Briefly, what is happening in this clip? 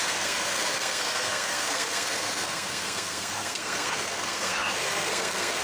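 Fried rice sizzling on a teppanyaki steel griddle as it is flambéed: a steady hiss of frying and flame.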